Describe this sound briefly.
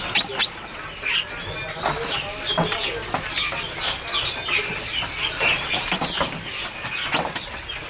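A crowded cage of green leafbirds (cucak hijau) fluttering and knocking against the bars, with many birds chirping in short overlapping calls and scattered sharp clicks.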